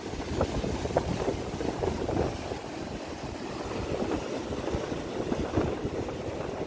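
Wind buffeting the microphone in uneven gusts of low rumble, over the wash of surf breaking on the beach.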